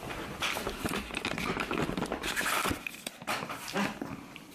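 Handling noise as a camera is picked up and moved in close: a scatter of clicks and knocks with some rustling.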